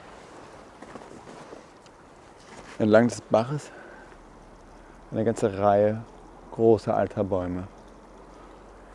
Erinnerungsspaziergang am Mühlenbach
Ein Erinnerungsspaziergang, dessen Eindrücke direkt festzuhalten versucht wurden. Orte der Kindheit sind melancholische Orte, wenn man sie wieder aufsucht, sie verursachen jene Unruhe, sich nicht mehr sicher zu sein. So hält man sich an Bildern fest, denen man Ewigkeit zuschreiben möchte, aber meistens sieht dort alles schon ganz anders aus.